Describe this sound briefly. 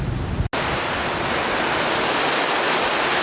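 Wind and sea noise on a ferry's open deck, swelling and fading.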